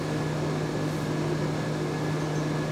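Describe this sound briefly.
Steady machine hum from a running motor or fan, one low droning tone with fainter higher tones above it. A few faint strokes of a marker on a whiteboard come through over it.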